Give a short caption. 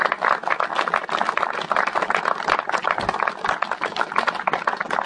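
Audience clapping.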